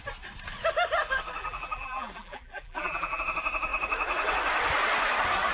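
Laughter: short snickering laughs about half a second in. From about two and a half seconds in comes a long, steady, high-pitched voice-like sound that grows louder toward the end.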